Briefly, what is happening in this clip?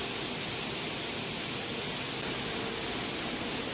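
Waste tire rubber powder production line running: a steady, loud mechanical din from its shredding and grinding machines and conveyors, with a faint low hum underneath.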